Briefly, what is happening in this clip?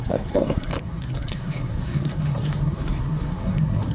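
Rottweiler puppy gnawing and crunching a raw carrot, with scattered sharp crunches and clicks, over a steady low hum.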